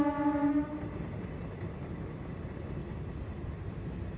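A horn sounds once for about a second, a single low pitch. Under it, and after it, the steady low rumble of a passenger train's coaches rolling past.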